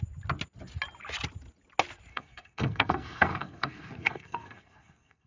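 Irregular knocks and slaps on a wooden boat's planking with rustling between them, as a freshly netted fish is handled and dropped in among the catch.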